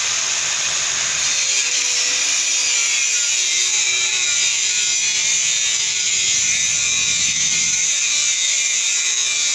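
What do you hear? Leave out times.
Handheld angle grinder cutting a bar with its disc, a steady, high, hissing whine whose motor pitch wavers as the disc bites.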